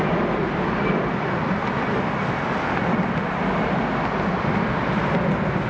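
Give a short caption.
Jet engines of a Frontier Airbus A320 at takeoff power: a steady rushing jet noise as the airliner takes off and climbs away.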